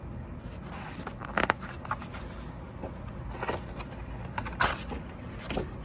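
Paper pages of a hardcover picture book being handled and turned: a few short papery rustles and taps, the loudest about one and a half seconds in, with a page flipped near the end.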